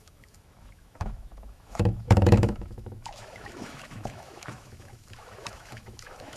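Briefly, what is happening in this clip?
Water lapping against a plastic kayak hull, with scattered light knocks of the paddle and the angler's body against the hull.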